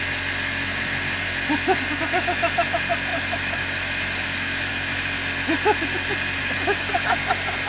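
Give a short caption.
Electric beard clippers running with a steady hum while a beard is shaved off. A few bursts of laughter break in.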